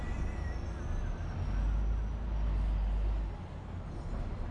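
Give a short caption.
Road traffic noise: a heavy, steady low rumble.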